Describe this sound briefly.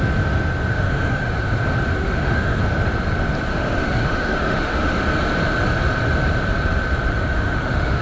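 Motorcycle travelling at steady speed on the open road: the engine runs evenly under heavy wind rush on the microphone, with a thin, steady high whine on top.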